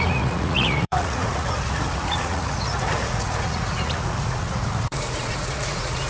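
Birds chirping in short hooked calls over a steady low rumble, with the sound cutting out briefly twice. In the last second or so a steady hiss joins in, from water spraying out of a broken pipe.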